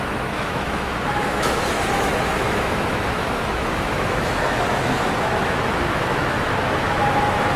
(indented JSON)
{
  "title": "Dover Port, Dover, United Kingdom - Driving off the ferry",
  "date": "2015-07-08 19:44:00",
  "description": "Recorded on the interna mics of a Zoom H4n which was being held out of the window, this clip has the sounds of a walkie-talkie, car engines starting, and finally driving off the ferry and being buffeted by wind.",
  "latitude": "51.13",
  "longitude": "1.34",
  "altitude": "9",
  "timezone": "GMT+1"
}